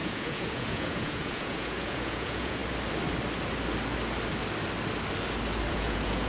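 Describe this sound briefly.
Steady rushing noise of wind on the microphone.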